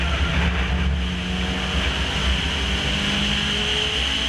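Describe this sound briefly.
Race car engine heard from a hood-mounted camera at racing speed, its pitch rising and easing off as it goes through the turns, over a heavy steady rush of wind and road noise.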